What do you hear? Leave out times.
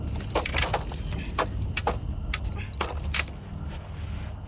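A steady low rumble with a series of sharp clicks and rattles scattered over it.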